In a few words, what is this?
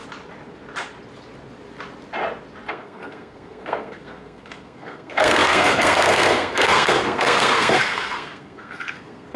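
impact wrench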